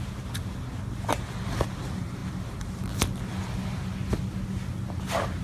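Scissors snipping thick chenille blanket yarn: a few faint, irregularly spaced clicks of the blades, then a brief soft rustle near the end.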